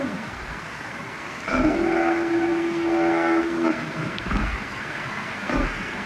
Lithuania, Uzpaliai, singing tree in a wind
another singing tree in a wind
10 April 2011, 17:00